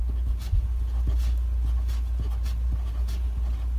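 Pen writing on graph paper in short, separate strokes as numbers are marked one after another, with a soft knock about three quarters of a second in. A steady low hum runs underneath.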